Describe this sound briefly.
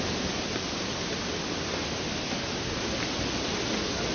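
A steady hiss of outdoor background noise.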